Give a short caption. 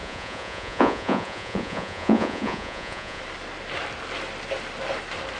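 Cabbage and chicken sizzling steadily in a skillet, with a spoon stirring and scraping the pan in several short sharp knocks.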